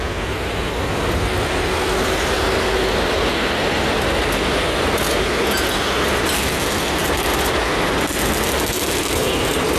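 Steady background rumble of passing traffic, with a few light clicks from handling.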